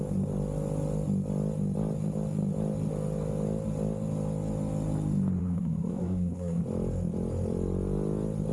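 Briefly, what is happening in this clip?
ATV engine running while the quad is ridden along a street.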